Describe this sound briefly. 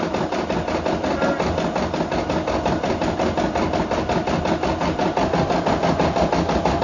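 CNY E960 computerized embroidery machine stitching out a design, its needle running at a rapid, even stitch rhythm without pause.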